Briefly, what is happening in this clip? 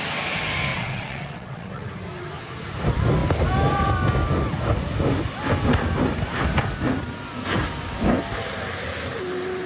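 Small jet turbine engine on a golf cart running.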